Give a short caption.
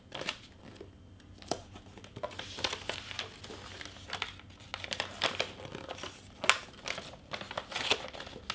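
Wrapping paper crinkling and rustling as it is folded and pressed around a small box, in a run of irregular crackles.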